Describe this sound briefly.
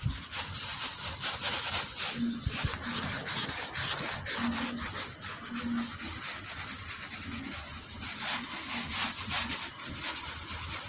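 Graphite pencil shading on drawing paper: quick back-and-forth strokes scratching across the sheet.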